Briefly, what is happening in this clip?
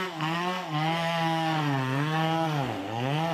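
Two-stroke chainsaw running hard.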